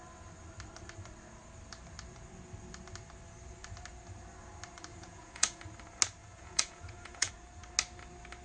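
Clicking of a Yamaha Mio Sporty's modified left handlebar switch, a tactile push switch for the passing light being pressed over and over. Scattered faint clicks come first, then, from about halfway through, five sharper clicks a little over half a second apart.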